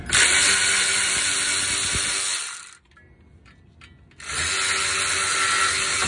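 Cordless electric ratchet spinning a brake caliper bolt in two runs of steady motor whir, each about two and a half seconds long, with a short pause between.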